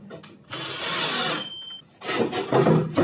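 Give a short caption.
A wooden fence strip scraped and shuffled across a laminated particleboard table top, with several sharp wooden knocks as it is set down and bumped.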